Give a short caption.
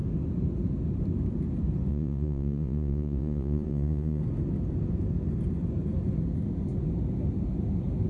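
Steady low rumble of a jet airliner's engines and rushing air, heard inside the passenger cabin during the climb after takeoff.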